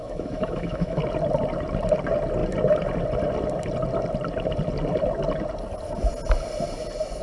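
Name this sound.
scuba regulator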